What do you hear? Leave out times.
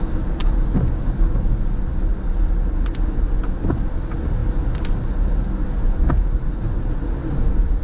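Inside a car in the rain: steady tyre and road noise on wet pavement with the windshield wipers sweeping.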